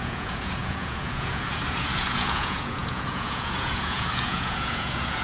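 Small electric motor of a toy remote-control car whirring, swelling from about halfway through, with a few sharp clicks.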